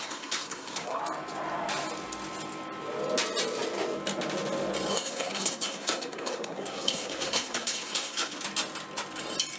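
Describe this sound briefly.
Coin pusher arcade machine: metal coins clinking and clattering at irregular intervals as they drop onto the pusher shelf and knock against the coins on the playfield, over a steady hum.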